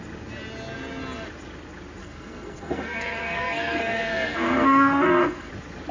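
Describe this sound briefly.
An animal calling.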